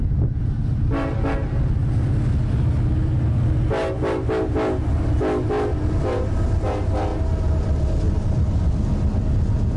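Norfolk Southern diesel freight locomotive passing close by, sounding its multi-chime air horn several times: one short blast about a second in, then a longer blast and a few shorter ones. A heavy rumble of the engine and the rolling stack cars runs underneath.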